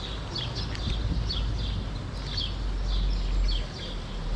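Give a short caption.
A cat crunching and chewing dry kibble close by, in a steady run of quick crunches, with birds chirping in the background.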